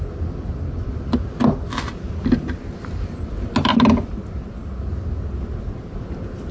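A few sharp clicks and knocks of a knife and hands against a hard truck tailgate as a squirrel is being skinned, the loudest a cluster of knocks about four seconds in as the knife is laid down.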